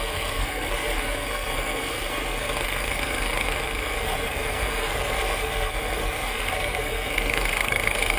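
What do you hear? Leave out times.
Motorcycle engine running steadily at road speed, with wind and road noise on a helmet-mounted camera.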